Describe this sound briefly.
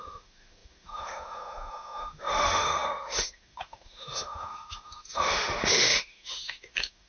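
A person's breath sounds close to the microphone, about seven in a row.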